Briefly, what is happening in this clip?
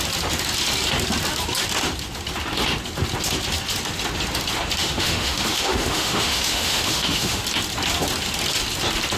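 Heavy hail and rain pelting a wooden deck and the house windows: a dense, steady clatter of many small hailstone hits over the rush of rain.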